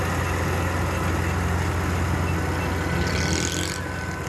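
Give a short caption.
Tracked combine harvester running steadily while cutting a rice crop: its engine and threshing machinery give a continuous drone with a steady low hum.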